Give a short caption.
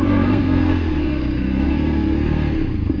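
Yamaha Raptor 700 ATV's single-cylinder four-stroke engine, with an HMF aftermarket exhaust, running under changing throttle on a trail ride, its pitch rising and falling.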